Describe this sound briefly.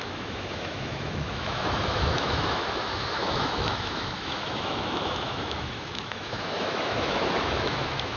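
Small waves washing onto a sandy beach.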